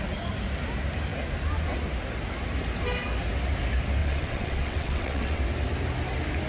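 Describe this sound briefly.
Outdoor street background: a steady low rumble of traffic with faint voices.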